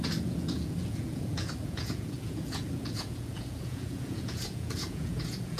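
Sanding sponge rubbed lightly back and forth over a plastic outlet cover plate, scuffing its surface before painting: faint scratchy strokes, roughly two a second.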